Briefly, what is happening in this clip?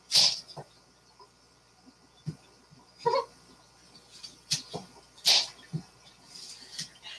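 Kitchen knife slicing an apple and knocking on a cutting board: a dozen or so short, sharp, irregular knocks.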